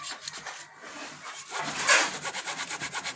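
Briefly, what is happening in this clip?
Hand tool scraping and shaving the wooden braces of a lattice-braced guitar top. It starts with a few separate strokes.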